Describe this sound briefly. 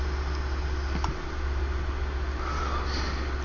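A hard draw on an e-cigarette tank whose airflow has tightened.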